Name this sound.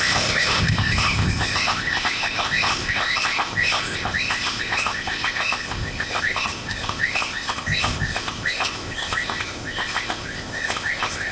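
birds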